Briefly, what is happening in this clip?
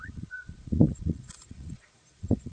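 Wind buffeting a phone's microphone in irregular low gusts.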